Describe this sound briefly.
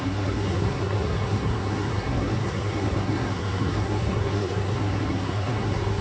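Home jacuzzi's pump running steadily, its jets churning the bathwater, with a constant low hum under an even rushing noise.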